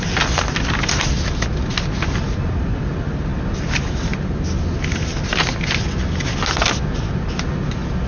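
Paper pages of a comic book rustling as they are handled and turned, in two clusters of short crisp rustles over a faint low room hum.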